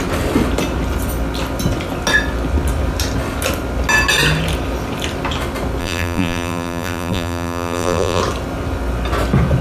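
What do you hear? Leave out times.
Metal fork and spoon clinking and scraping on ceramic plates while eating, in scattered taps.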